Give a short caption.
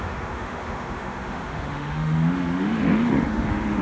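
A motor vehicle engine goes by over steady background noise.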